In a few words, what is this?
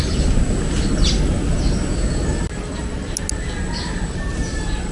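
rooster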